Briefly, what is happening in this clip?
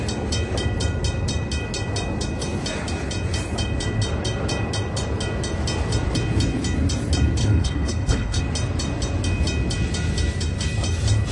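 Container well cars of an intermodal freight train rolling past close by: a steady rumble of steel wheels on the rails with rattling.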